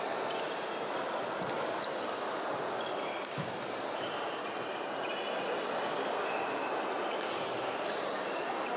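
Badminton play on several courts: many short squeaks of shoes on the court floor and sharp taps of rackets striking shuttlecocks, over a steady din of the hall.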